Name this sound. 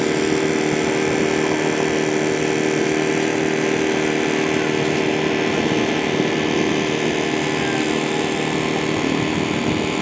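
motor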